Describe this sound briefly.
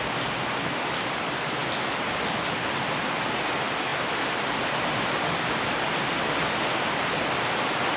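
Steady rain falling on a street and wet surfaces, an even hiss that grows gradually louder.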